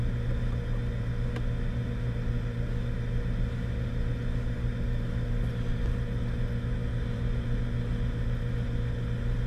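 A steady, unchanging low hum with a faint higher tone above it, like a running machine or an electrical hum.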